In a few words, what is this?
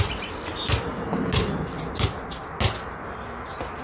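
basketball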